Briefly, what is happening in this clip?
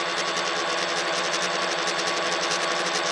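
Tricopter's three electric motors and propellers whining steadily, heard up close from the phone riding on the craft.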